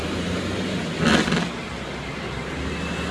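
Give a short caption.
Heavy diesel trucks on the road.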